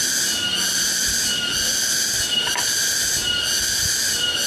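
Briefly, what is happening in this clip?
A steady, pulsing chorus of high-pitched insect calls. Over it, a few sharp knocks of a knife on a wooden cutting board.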